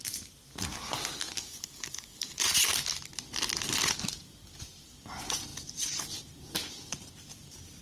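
Foil trading card booster pack being torn open and its wrapper crinkled. The loudest rip comes about two and a half seconds in, with a second burst of crinkling a second later and lighter rustles after.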